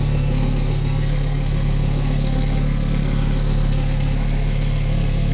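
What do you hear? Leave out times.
Lamborghini Huracán STO's 5.2-litre V10 idling steadily and loudly through its exhaust.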